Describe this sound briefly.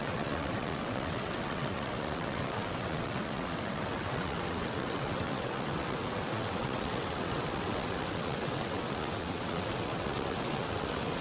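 Flash-flood water rushing in a torrent, a steady loud rushing noise.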